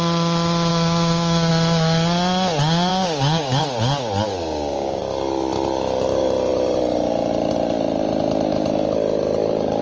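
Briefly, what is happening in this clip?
Stihl-clone two-stroke chainsaw held at high revs.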